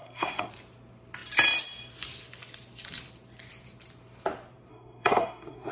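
Scattered knocks and clinks of kitchen work: a knife cutting through an onion onto a wooden cutting board, and a knife set down with a sharp metallic clink about one and a half seconds in. Near the end, more knocks as a stainless steel skillet is shifted on an electric hot plate.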